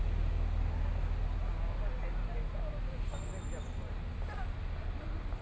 士林區福德里, Taipei City - Follow the footsteps of sound
Traffic Sound, Follow the footsteps of sound
Taipei City, Taiwan, 3 May, ~18:00